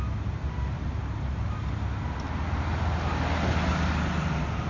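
City street traffic: a steady low engine rumble, swelling as a vehicle passes close about three to four seconds in.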